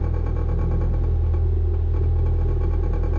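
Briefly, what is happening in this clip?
Catamaran's inboard marine diesel engine running steadily at low revs, in gear to pivot the boat against a tight bow line.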